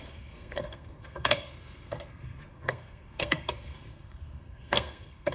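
Scattered light clicks and taps, about eight over six seconds and irregularly spaced, of small parts being handled while a replacement carburetor is fitted to a hedge trimmer engine.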